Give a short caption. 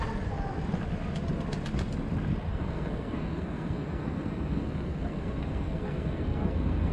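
Steady low rumble of riding a bicycle on paving.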